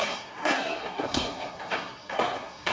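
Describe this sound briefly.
Kitchen clatter of metal cookware and utensils on a gas stove.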